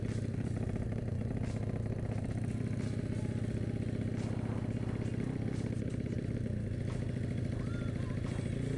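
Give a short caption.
Honda MegaPro motorcycle's single-cylinder four-stroke engine running steadily while the bike is ridden at an even speed, heard up close from the rider's seat.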